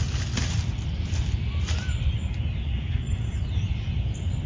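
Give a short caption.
Basenji puppy's paws digging through pine straw.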